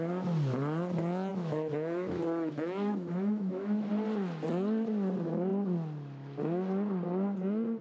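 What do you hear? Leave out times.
Toyota Starlet rally car's four-cylinder engine revving hard as it drifts on loose gravel, the revs climbing and falling with throttle and gear changes, over the hiss of thrown gravel.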